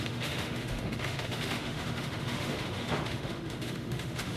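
Chopped onion sliding out of a plastic zip-top bag into a slow-cooker crock of liquid: many small, soft ticks as the pieces drop in, over a low steady hum.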